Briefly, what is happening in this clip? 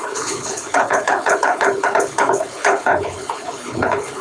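Spatula stirring and scraping milk and milk powder in a nonstick frying pan, in repeated short runs of scraping strokes, as the mixture cooks down into instant mawa.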